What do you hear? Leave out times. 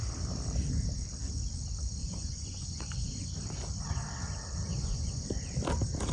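Steady chorus of crickets chirping, with low rustling and a few sharp knocks as hands work at the base of a plastic stock tank.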